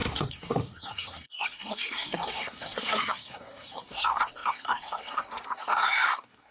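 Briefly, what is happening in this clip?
A crowd of chickens, mostly roosters, clucking and calling without a break while packed in woven baskets and being handled.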